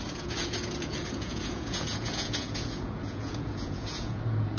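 A metal fork mashing and scraping potatoes in a glass baking dish, with a run of irregular small clicks of metal against glass.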